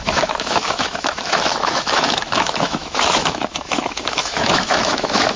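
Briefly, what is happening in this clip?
Red plastic sheet crinkling and rustling as hands spread it out and press it flat over the top of a bamboo-slatted beehive.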